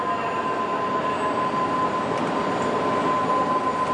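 Milltronics CNC lathe running a thread repair pass, with the spindle turning slowly and the threading tool following the existing thread. It makes a steady mechanical noise with a constant high-pitched whine.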